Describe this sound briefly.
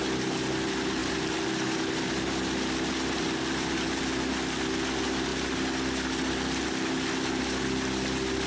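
A motorboat engine running steadily at an even pitch.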